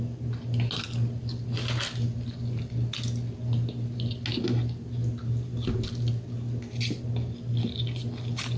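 Close-miked chewing of food, with scattered short crunches and wet mouth clicks over a steady low hum.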